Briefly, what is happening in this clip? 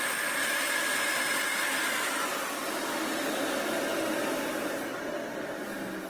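Homemade direct-drive electric turbo (an electric motor spinning a turbo compressor wheel) running at full speed with a high whine over a loud rush of air, making about 0.3 bar of boost.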